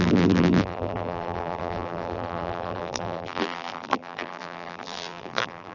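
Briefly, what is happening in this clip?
Car sounds in quick cuts. First comes movement around the car with a low hum.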